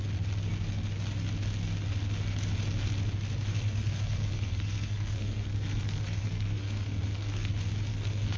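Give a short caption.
A car driving in the rain: a steady low drone from the car under a constant hiss of rain.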